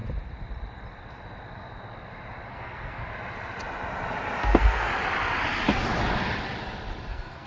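A vehicle passing on a nearby road: its tyre and engine noise swells to a peak about halfway through and fades away, with low thumps of wind on the microphone.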